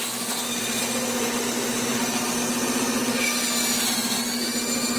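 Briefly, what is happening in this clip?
Bandsaw running and cutting through a thick oriental chestnut slab. A steady motor hum runs under a higher whine from the blade in the wood, which wavers in pitch as the slab is fed along a curve.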